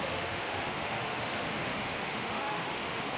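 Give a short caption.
Waterfall in flood pouring down, with floodwater rushing across the paved floor: a loud, steady rush of water throughout.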